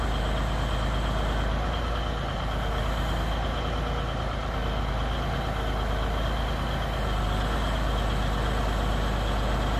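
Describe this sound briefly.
Heavy six-cylinder Cummins diesel of a 1985 Ford 9000 truck running steadily.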